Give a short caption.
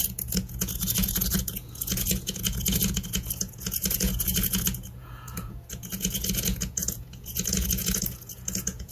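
An octa rake being worked in and out of the keyway of a Master Lock Magnum M930 five-pin padlock.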